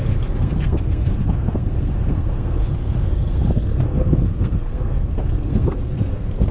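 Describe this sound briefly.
Wind buffeting the microphone of a camera riding on a moving bicycle.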